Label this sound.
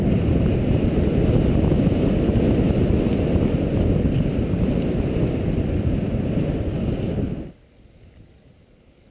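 wind noise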